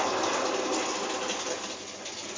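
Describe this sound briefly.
Boiled maple peas and their cooking water poured from a stainless steel saucepan into a plastic bucket.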